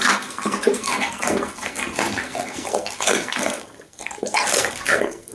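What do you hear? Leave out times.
Pit bull chewing a raw duck head close to a condenser microphone: wet smacking and crunching with many irregular clicks throughout.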